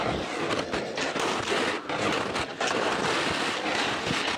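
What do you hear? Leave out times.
Crusted snow crunching under a person moving over it: a dense, unbroken run of small crackles.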